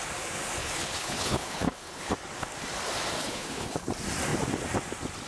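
Wind buffeting the camera microphone, with small waves washing onto a sandy shore underneath; a few short gusty thumps come about one and a half seconds in.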